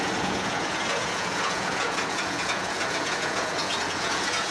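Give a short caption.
SP 07 tractor-drawn rosehip harvester working through rosehip bushes: a steady, dense mechanical clatter and rattle as stems feed through its picking mechanism, with the tractor's engine running underneath.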